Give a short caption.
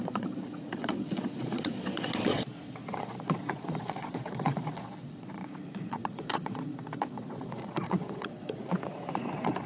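Hard plastic dashboard trim clicking, scraping and rattling as the instrument-cluster bezel of a 2005 Toyota Land Cruiser is pried loose with a flat screwdriver and pulled off by hand. The handling sounds are irregular, with a couple of louder sharp snaps of clips letting go.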